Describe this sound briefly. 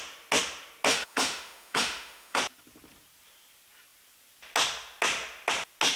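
Hammer blows on a wooden crossbeam of a timber A-frame.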